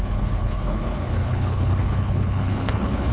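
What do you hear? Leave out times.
Tecnam P2002JF's Rotax 912 four-cylinder engine and propeller running steadily, heard from inside the cabin.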